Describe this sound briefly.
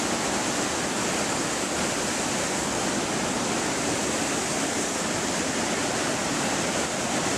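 Waterfall pouring steadily: a loud, even rush of falling water that does not change.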